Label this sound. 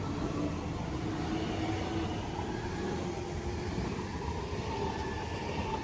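train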